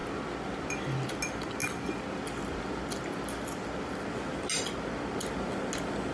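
Light clicks and clinks of a fork against a dinner plate while eating, with one louder clink a little past halfway.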